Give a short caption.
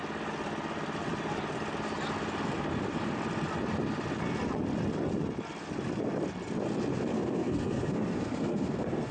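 Diesel engine of a wheel loader running, its level swelling and dipping.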